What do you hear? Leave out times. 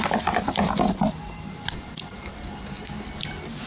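Close-up kitchen handling sounds, short and irregular: granulated sugar pouring onto raspberries, a spatula stirring white chocolate chips and cream in a small pot, and utensils scraping and tapping.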